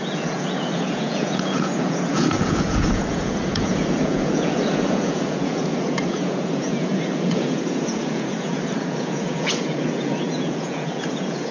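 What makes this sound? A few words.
ambient noise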